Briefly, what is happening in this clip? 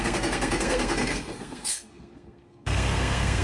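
Mercury marine inboard engine cranked over by its starter with the throttle held open for a compression test.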